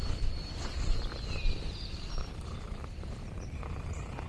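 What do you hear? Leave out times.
Farmyard sounds.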